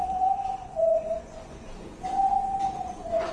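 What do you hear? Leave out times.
A low hooting, whistle-like tone repeats as a falling two-note call, a held higher note dropping to a shorter lower one.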